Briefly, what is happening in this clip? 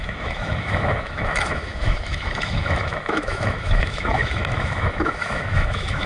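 Sit-on-top kayak being paddled on calm sea: the paddle blades dip and splash in steady strokes while water gurgles and trickles along the plastic hull, with low wind buffeting on the microphone.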